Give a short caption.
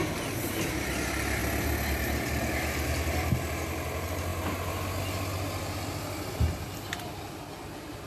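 A truck engine idling with a steady low rumble.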